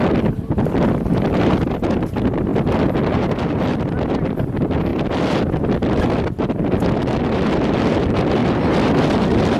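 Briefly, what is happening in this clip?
Loud, steady wind buffeting the microphone, a dense rumbling hiss with brief dips.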